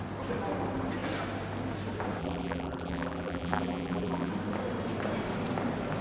herne-wanne - wanne-eickel hbf
wanne-eickel hbf
18 December